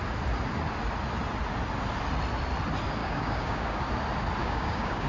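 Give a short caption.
Steady street traffic noise.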